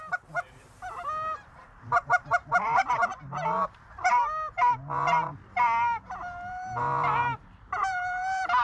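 Canada geese honking and clucking: a quick string of short clucks about one and a half seconds in, then longer honks, several held level, one after another.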